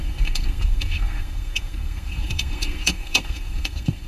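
Scattered clicks and rattles over a steady low rumble, with two sharp knocks a fraction of a second apart about three seconds in.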